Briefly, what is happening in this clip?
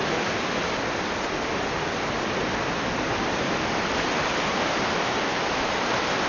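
Steady rush of small waves breaking and washing over shallow water at the water's edge.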